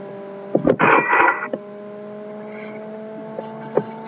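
A pause in speech, with a steady electrical hum in the recording. There is a sharp click and a short noisy burst about a second in, and faint clicks near the end.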